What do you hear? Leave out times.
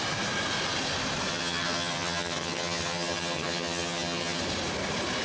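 CSX freight train's cars rolling past, their steel wheels on the rails making a steady, loud running noise.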